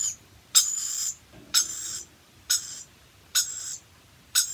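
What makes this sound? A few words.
lorikeet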